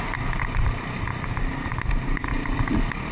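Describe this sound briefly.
Beta 250RR two-stroke enduro motorcycle engine under way, revving up several times between steadier running, heard from a helmet camera. Frequent sharp knocks and rattles come from the bike riding over a rough dirt trail.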